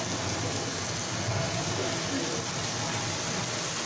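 Soaked, drained Gobindobhog rice frying in a non-stick wok on a gas flame: a steady, quiet sizzle.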